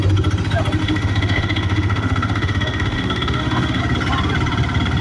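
Auto-rickshaw engine running steadily with a fast, even low pulse while the vehicle drives along the road.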